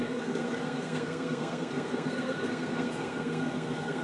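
Steady hum of a moored navy vessel's onboard machinery: a constant low drone with a thin, unchanging whine above it.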